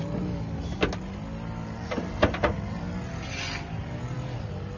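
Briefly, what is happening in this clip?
Land Rover Series III engine idling steadily after a cold start.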